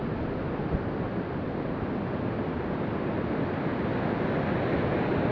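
Steady wash of ocean surf breaking on the beach, mixed with wind on the microphone, swelling slightly toward the end.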